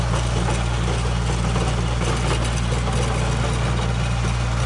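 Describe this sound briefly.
Tractor engine running steadily at an even speed with a low drone, driving a wing harrow.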